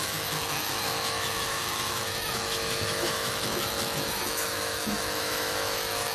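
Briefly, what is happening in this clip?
Steady buzzing hum of a small electric motor, with a few faint scratches of a brush through a dog's coat.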